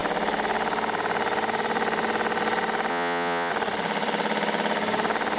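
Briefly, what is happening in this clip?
A model boat's live steam engine running steadily on the bench under steam from its butane-fired boiler, a fast, even mechanical chatter as it turns the variable-pitch propeller.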